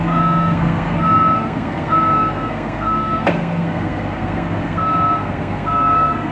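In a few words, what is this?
reversing alarm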